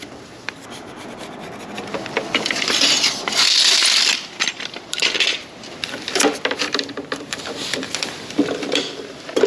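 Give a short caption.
Thin wood paneling being cut and handled: several bursts of sawing, with scattered knocks and clatter of boards.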